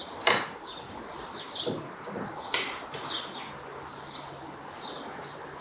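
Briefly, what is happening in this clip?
Small birds chirping over and over against quiet room tone.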